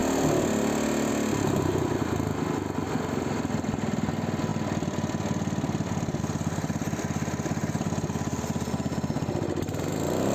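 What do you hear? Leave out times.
Kohler 8 hp single-cylinder snow blower engine running steadily.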